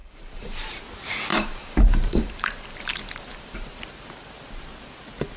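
A metal spoon scooping through a ceramic bowl of oyster rice cake soup: a few knocks and clinks against the bowl with wet, squishy sounds from the broth, most of them between about one and three seconds in.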